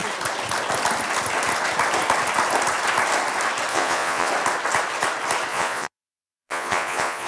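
Audience applauding, a steady clatter of many hands clapping. The sound cuts out completely for about half a second about five and a half seconds in, then the applause resumes.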